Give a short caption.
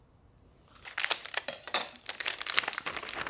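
Plastic food-storage containers being set onto refrigerator shelves and into fridge and freezer drawers: a string of separate clunks and knocks, with stretches of rustling and crinkling in between.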